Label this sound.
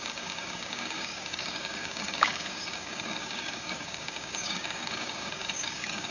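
ambient noise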